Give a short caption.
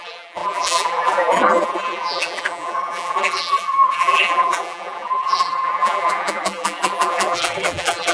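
An egg shell tapped with a kitchen knife and cracked into a glass bowl.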